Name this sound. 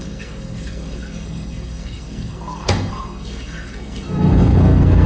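traffic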